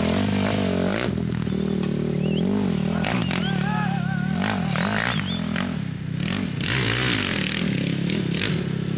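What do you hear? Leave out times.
Off-road race motorcycles and quads passing at speed on a dirt course, their engines revving, rising and falling in pitch as each goes by.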